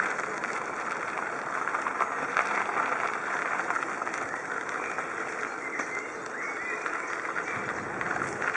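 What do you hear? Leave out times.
Steady rolling and rattling noise of wheels travelling over a gravel path, with many small crunches and clicks.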